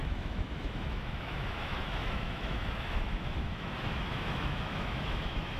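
Strong gusty wind buffeting the microphone, with the steady jet-engine noise of an Airbus A320 airliner rolling out on the runway underneath.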